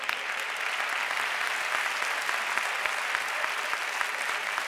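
Audience applause: many hands clapping, swelling right at the start and then holding steady, with individual claps standing out.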